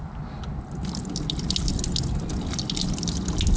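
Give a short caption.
Water dripping and splashing in small drops as it is poured from a small plastic cup into a cupped hand.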